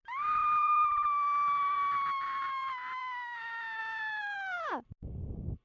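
A person's long, high-pitched scream, held for about five seconds. It sags slowly in pitch, then drops away sharply at the end. A brief muffled rustle follows.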